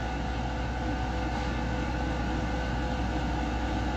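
Steady room tone: an even hiss with a low, constant hum, with no other sound rising out of it.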